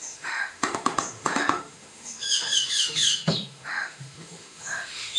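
A wooden spoon stirring raw chopped spinach in a large aluminium pot, rustling and scraping in the first two seconds. Then come quick, high chirping calls of small birds, a short burst of them near the middle and again near the end.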